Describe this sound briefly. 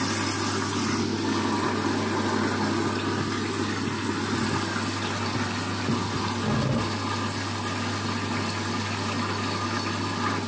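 Front-loading washing machine running with its drum turning through soapy rinse water: a steady low motor hum.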